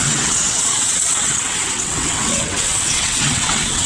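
Automatic book-type box assembly machine running in a factory: steady mechanical noise with a constant high hiss over a low rumble.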